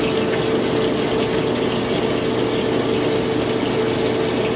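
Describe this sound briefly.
1985 Kenmore 60 Series top-loading washer in its drain cycle: the drain pump running steadily with a constant hum as water is pumped out of the tub.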